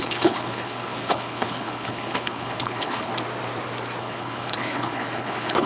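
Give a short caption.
Small clicks and taps as a plastic automotive relay, the fuel pump relay, is handled by its socket in the relay panel.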